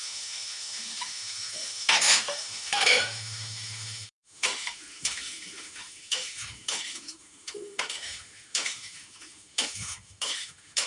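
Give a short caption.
Cubed potatoes frying in hot oil in a steel kadai: a loud, steady sizzle that slowly fades, with a metal spatula scraping and knocking against the pan now and then.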